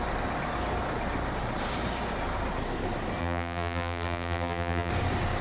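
Engines idling in stationary city traffic, with a steady low drone and a short hiss of air about one and a half seconds in, typical of a bus's air brakes.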